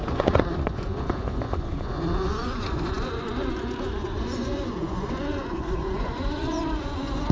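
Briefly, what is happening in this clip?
Electric drivetrain of an Axial SCX10 III Jeep JLU RC crawler (Holmes Hobbies Crawlmaster Sport 540 brushed motor driving through steel pinion gears) whining as it crawls up a rock ledge. The whine rises and falls in pitch with the throttle, and a few sharp knocks come from the tyres and chassis on the rock.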